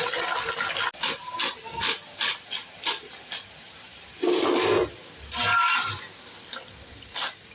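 Fryums sizzling in hot oil in a kadhai for about a second, then after a sudden cut, a run of light clicks and clatters as the crisp fried fryums are lifted out on a metal slotted spoon and dropped into a glass bowl.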